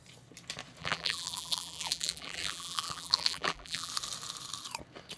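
Three packets of strawberry popping candy crackling and popping in the mouth: a dense fizz of tiny pops that starts about half a second in.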